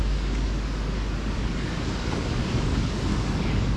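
Wind rumbling on the microphone over a steady wash of ocean surf.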